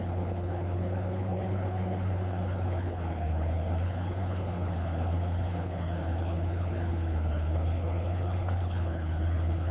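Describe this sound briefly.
Crawler bulldozer's diesel engine running steadily under load, with a higher whine that wavers up and down in pitch.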